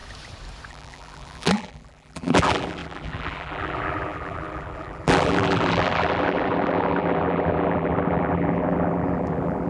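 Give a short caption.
Large 200 mm (8-inch) aerial firework shell.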